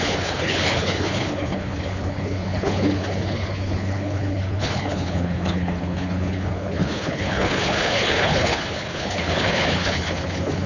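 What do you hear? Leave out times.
Caterpillar 345C UHD excavator's diesel engine running under load while its hydraulic demolition grapple swings and loads scrap metal into a steel container, with irregular metal clanking and scraping throughout.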